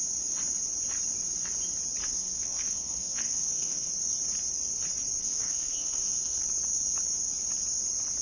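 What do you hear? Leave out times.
A steady, high-pitched insect chorus that grows gradually louder.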